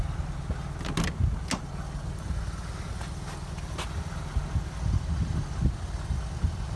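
A 1992 Mk1 Golf's door is opened: two sharp clicks about half a second apart as the handle is pulled and the latch lets go, then a fainter click a couple of seconds later. A steady low rumble runs underneath.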